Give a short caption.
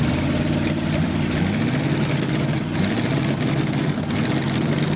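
Engines of two mud trucks at full throttle in a tug of war, a Ford Explorer with a stock 5.0 V8 and a Chevy mega truck, wheels spinning in the mud.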